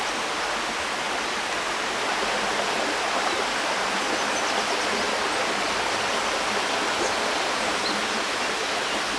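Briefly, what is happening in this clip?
Steady rushing of a forest stream.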